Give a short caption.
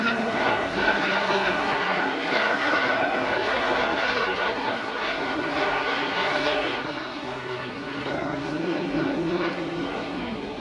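Eurocopter EC135 twin-turbine helicopter flying overhead: steady rotor beat with turbine whine.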